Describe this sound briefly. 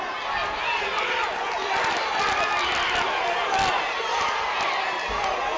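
Crowd of boxing spectators shouting, many voices calling out over one another, with a few sharp knocks from the ring.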